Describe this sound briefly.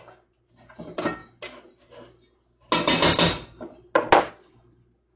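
A utensil scraping and clinking against dishes and jars as browned ground pork sausage is scooped into quart canning jars. The sounds come in irregular bursts, with a few sharp knocks.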